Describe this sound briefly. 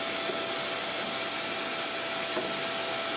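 Vacuum cleaner running steadily, sucking up sanding dust, a rushing of air with a faint steady whine over it.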